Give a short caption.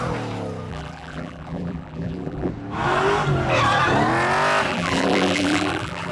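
Holden Commodore drift car's LS6 V8 revving hard through a drift, its note climbing and dropping over and over. The tyres squeal in several loud spells as the rear wheels spin in the slide.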